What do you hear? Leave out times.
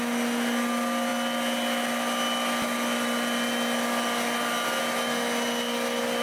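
Howden compressor on a chiller running steadily: a loud, even machine drone with a strong steady hum and a thin high whine above it.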